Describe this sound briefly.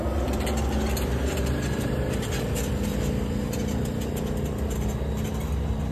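Golf cart driving away across the grass.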